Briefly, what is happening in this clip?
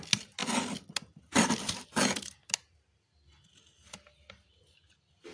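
Metal curry spoon scraping thick frost from inside a freezer: runs of crisp crunching and cracking as the frost breaks away in chunks.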